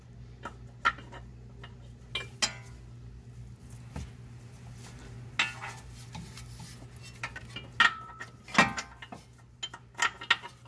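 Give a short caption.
Irregular metallic clinks and clatter of steel camber-adjusting bolts, washers and hand tools as the bolts are slid through the lower control arm bushings, over a steady low hum.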